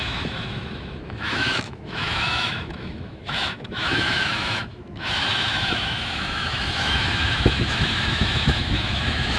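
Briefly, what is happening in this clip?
Small RC motor and gearbox whining steadily under load while it tows a wagon, with a low rumble of wheels rolling over paving tiles.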